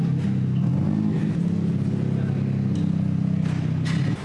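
Car engine running steadily with a low drone whose pitch shifts slightly now and then, dipping briefly near the end.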